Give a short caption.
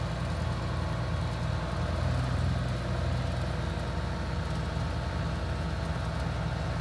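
Diesel engine of a tandem-axle silage dump truck running steadily at idle while its dump box is raised to tip a load of chopped hay.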